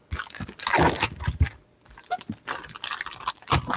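Foil wrapper of a Donruss Optic football card pack being torn open and crinkled by hand, in irregular crackling bursts, loudest about a second in.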